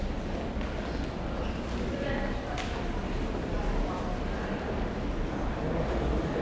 Oxford Street, London, Royaume-Uni - Tube Oxford Circus
Waiting fo the tube in Oxford Circus Station, Zoom H6
London, UK, 16 March 2016